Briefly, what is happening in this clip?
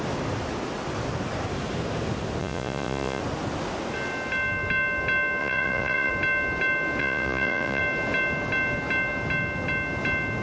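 Surf washing onto the beach.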